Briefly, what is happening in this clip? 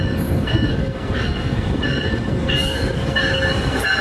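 Amtrak California passenger train led by a Siemens Charger diesel locomotive arriving along the platform.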